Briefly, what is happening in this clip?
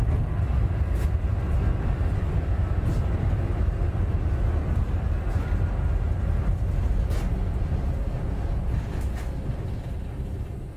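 Tram running along an interurban line, heard from the front of the car: a steady low rumble with occasional sharp knocks from the track, which is in poor condition.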